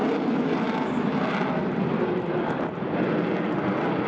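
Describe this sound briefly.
F-16 fighter jet's engine at high power as the jet flies past with gear down and pulls up into a steep climb: loud, steady jet noise with no breaks.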